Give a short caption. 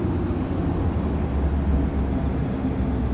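Boeing 787-9 Dreamliner on descent, passing high overhead.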